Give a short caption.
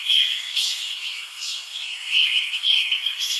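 Wild songbirds chirping and singing in quick, repeated phrases, several at once, over a faint hiss.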